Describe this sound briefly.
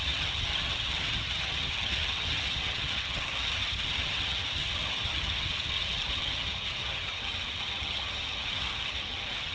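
Riding motorcycle.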